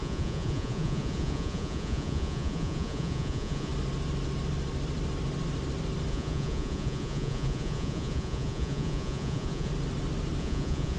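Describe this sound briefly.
Helicopter in flight: steady turbine and rotor noise, a loud continuous drone with a low hum and a fainter high whine.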